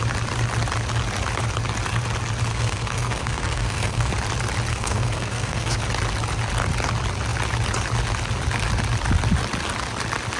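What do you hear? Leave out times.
Light rain falling, with many small drop ticks over a steady patter.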